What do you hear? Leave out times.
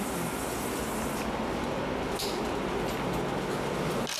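Steady hiss of restroom ventilation.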